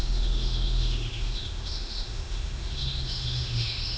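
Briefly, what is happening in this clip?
Outdoor birdsong.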